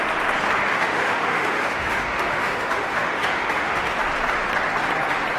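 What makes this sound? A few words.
applause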